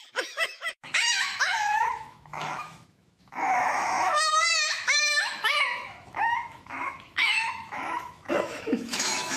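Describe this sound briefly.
French bulldog puppy yipping and whining in a string of short, high calls that rise and fall.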